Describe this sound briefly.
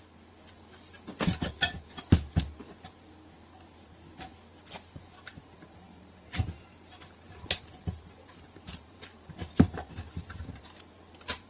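Hand tools clicking and knocking against the metal pistons and crankcase of an air compressor as it is taken apart by hand: irregular sharp clinks and taps, sometimes in quick clusters.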